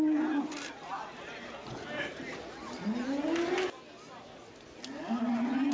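Men's long, drawn-out shouted calls in a bullring, calling the young Camargue bull to draw its charge. There are three calls: one at the start, a second about two and a half seconds in that rises in pitch, and a third near the end.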